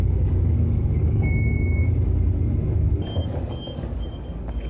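City bus running with a steady low engine rumble, with a brief high tone about one and a half seconds in. About three seconds in the rumble eases as the bus stops, and a series of short high beeps sounds, about two a second, as the doors open.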